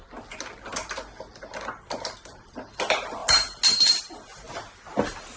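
Hand tap in a T-handle tap wrench cutting a thread into metal: a run of light ticks and creaks as it is turned. About three seconds in come two sharp, ringing metal clinks.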